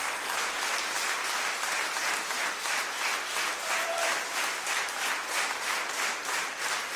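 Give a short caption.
Audience applauding in a small hall.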